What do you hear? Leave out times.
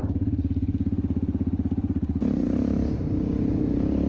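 Enduro motorcycle engine running under way, its note shifting and dipping several times with the throttle, with a few sharp knocks from the bike over rough ground.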